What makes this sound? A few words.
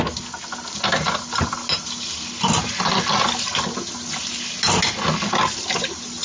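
dishes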